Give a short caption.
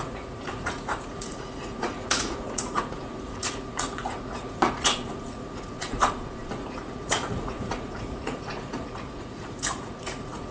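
Close-miked biting and chewing of crispy fried chicken: many short, irregular crunches of the breading, with quieter chewing between them.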